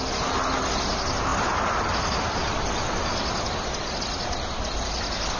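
Forest ambience: insects chirping in a faint repeating pattern over a steady hiss of background noise.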